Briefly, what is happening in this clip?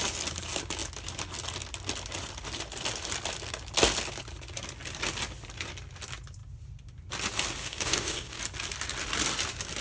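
Plastic poly mailer bag crinkling and tearing as it is ripped open and pulled apart by hand.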